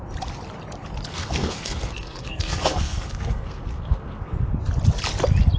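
River water splashing and sloshing in several short bursts, over a low rumble that grows louder toward the end.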